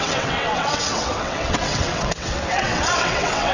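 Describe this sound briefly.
Boxing gloves thudding as punches land to the body during close-range infighting in a clinch, with shouting from ringside over them.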